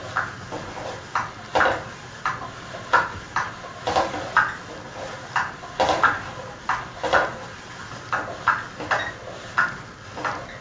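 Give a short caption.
A cat batting a small toy ball around a bristle-brush self-groomer arch.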